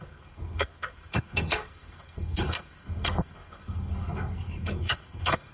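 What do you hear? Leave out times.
Scattered, irregular clicks and taps of hand tools on metal during tractor repair work.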